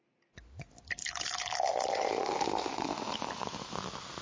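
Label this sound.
soda pour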